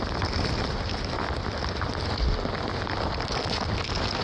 Wood ants nest, Vogelsang, Zehdenick, Germany - Wood ants explore contact mics placed on their nest
Wood ants build impressively mountainous nests from forest debris. From it their paths into the surrounding forest radiate outwards in constant activity. Many immediately seethe over objects in the way, e.g. contact mics gently placed on their nest, which they quickly decide are no threat.